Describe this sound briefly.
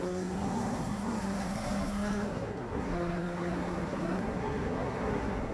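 Classic racing car's engine at race pace, heard from inside the cockpit. Its note climbs under acceleration and drops back several times at gear changes and lifts through the corners.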